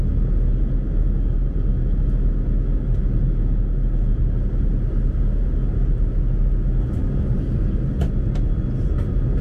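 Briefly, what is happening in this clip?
Steady cabin noise of an Airbus A380 in flight: an even low rumble of engines and airflow with a faint steady high-pitched hum above it. A few faint light clicks.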